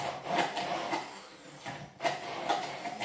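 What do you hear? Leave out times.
Immersion hand blender running in a tall beaker, puréeing a thick yogurt, avocado and cilantro sauce, with irregular clicks and knocks over its steady motor hum.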